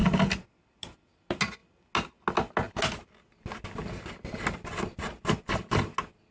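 Screwdriver and screws clicking and knocking against the metal chassis and tape mechanism of a portable VCR as its screws are taken out and handled: an irregular run of short sharp clicks and taps.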